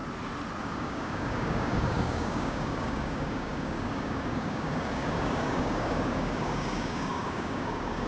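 Steady motor-vehicle engine noise, swelling slightly a couple of times.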